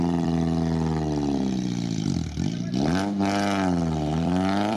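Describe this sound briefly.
Off-road 4x4 engine revving hard under load, as on a steep climb out of water.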